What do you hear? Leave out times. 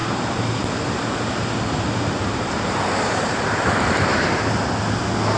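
Ocean surf breaking over rocks at the foot of a sea cliff, a steady rush of waves, with vehicle traffic noise mixed in.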